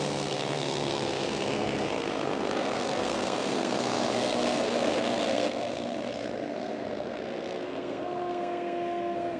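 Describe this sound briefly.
Off-road racing motorcycles' engines revving hard, with the pitch climbing and falling through the gears.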